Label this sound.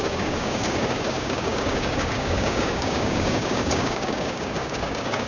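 rain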